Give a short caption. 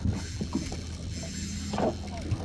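Wind on the microphone and water lapping against a small aluminium boat.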